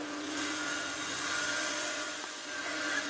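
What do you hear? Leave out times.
Electric grinding mill (pulveriser) running, milling material into powder, with a steady machine hum.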